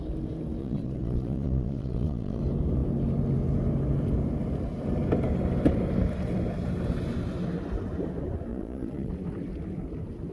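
Engine of a watercraft running steadily at speed, with wind buffeting the microphone and water rushing past the hull. There are two sharp knocks or slaps on the water about five and six seconds in.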